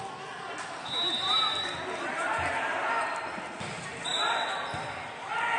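Voices of players and spectators echoing in a gymnasium, with a few sharp thuds of a volleyball on the court floor. A thin high whistle tone sounds twice.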